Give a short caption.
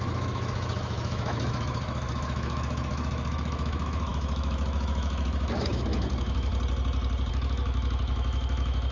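Small Bandit stump grinder's engine running steadily just after starting, while the machine is driven down off the trailer.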